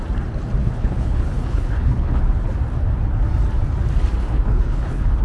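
Wind buffeting an outdoor microphone: a steady, flickering low rumble with a broad hiss over it and no distinct events.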